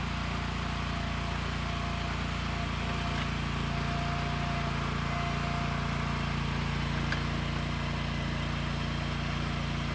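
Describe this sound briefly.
Toro Dingo TX 425 compact loader's engine running steadily as it drives a hydraulic auger into hard, dry ground, with a steady higher tone over the engine. The ground is too hard for this small machine's auger to bite, so the bit grinds at the surface and barely digs in.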